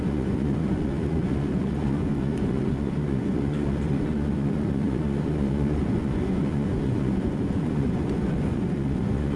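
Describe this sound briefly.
Steady cabin noise inside a Boeing 737-700 on descent: an even, low rush of airflow and its CFM56-7B engines, heard from a window seat over the wing.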